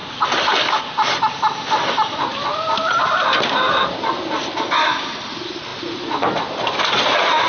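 Chickens clucking, a quick run of short notes in the first two seconds with a longer rising call over them. Two sharp knocks come a few seconds in.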